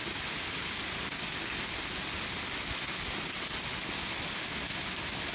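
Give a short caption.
Hard rain falling steadily in a thunderstorm, a continuous hiss.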